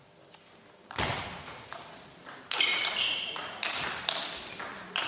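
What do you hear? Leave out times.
Table tennis rally: the ball is hit back and forth.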